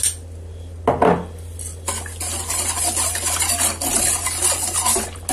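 Wire whisk beating milk, sugar, flour and starch in a stainless steel pot: a steady, quick swishing and scraping of the wires against the pot from about one and a half seconds in. A few clinks of a glass against the pot come at the start, and a low electrical hum lies under it all.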